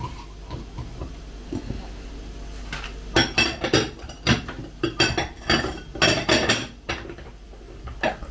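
A spoon clinking against a mug: a quick run of sharp clinks in the middle, then a few separate clinks near the end.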